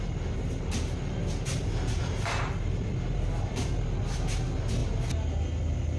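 Steady low rumble with scattered sharp knocks and clicks, the loudest about two seconds in.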